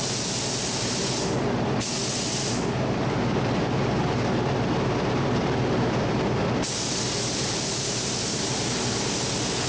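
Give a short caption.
A gravity-feed GTI spray gun with a 1.5 mm tip hisses in long bursts, stopping and starting as the trigger is pulled and released while it lays on single-stage paint. Under it runs the steady drone of a paint-booth exhaust fan.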